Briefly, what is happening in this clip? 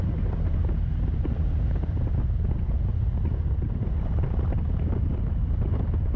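Steady drone of a light airplane's engine and propeller heard inside the cabin, a constant low hum under a wash of wind noise as the plane climbs.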